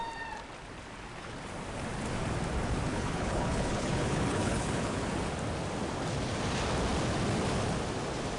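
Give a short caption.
A humpback whale's feeding call.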